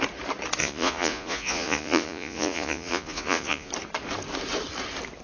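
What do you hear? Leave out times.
Close-miked chewing and crunching of crunchy, crumb-coated fried food: a dense, irregular crackle of crisp bites.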